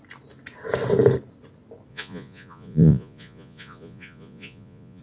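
Close-up chewing with wet mouth clicks and smacks, and light clicks of a metal spoon on the plate. The sounds are scattered, with two louder moments about a second and two and a half seconds in.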